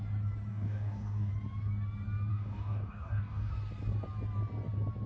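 Several emergency-vehicle sirens wailing at once, their pitches gliding up and down and crossing each other, over a steady low drone.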